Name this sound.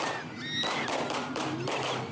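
bangs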